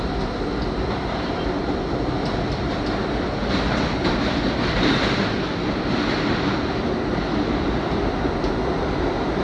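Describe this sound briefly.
R32 New York City subway train running through a tunnel, heard from inside the car, with a steady rumble of wheels on track.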